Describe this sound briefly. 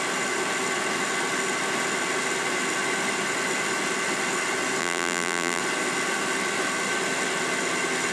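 Harbor Freight 7x10 mini lathe running forward at a raised speed, its motor and gear train whining steadily while the change gears turn the lead screw and the carriage feeds along the bed under power.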